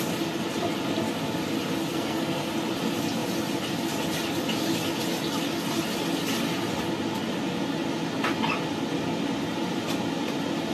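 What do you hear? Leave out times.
Kitchen tap running steadily while hands are washed at the sink, with a few faint clicks.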